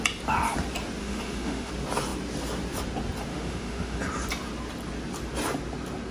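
Close-up eating sounds: chewing with wet mouth clicks and lip smacks a few times a second while eating rice and beef by hand, over a steady low hum.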